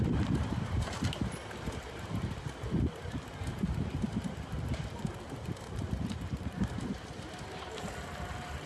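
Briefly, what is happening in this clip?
Wind rumbling on the microphone of a moving camera, rising and falling in gusts, with faint voices in the background.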